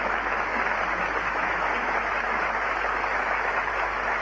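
Studio audience applauding, steady dense clapping without a break.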